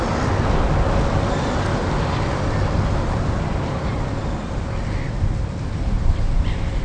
Soundscape of a railway bridge and the river
February 2011